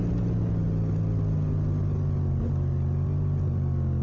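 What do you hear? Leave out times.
Yamaha MT-07's 689 cc parallel-twin engine pulling in low gear at city speed, its pitch rising with the throttle and dropping sharply several times as it is rolled off.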